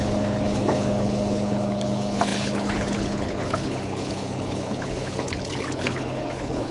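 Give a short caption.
Outboard motor running steadily in the background while a drift net is hauled aboard a boat and shaken out, with scattered splashes, knocks and rattles of net and fish against the hull.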